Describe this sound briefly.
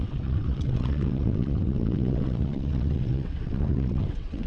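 Wind buffeting a GoPro 8's microphone over the rumble and rattle of a Yeti SB5 full-suspension mountain bike rolling fast down a dirt trail.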